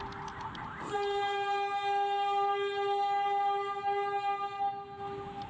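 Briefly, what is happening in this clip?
Diesel locomotive's air horn sounding as the train approaches the crossing.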